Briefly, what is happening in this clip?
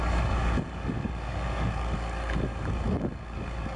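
David Brown 990 Selectamatic tractor engine running steadily under load while pulling a plough through the soil.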